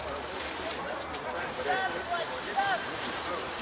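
Shouts from footballers on the pitch during play: two short calls about two seconds in and just before three seconds, over steady outdoor background noise.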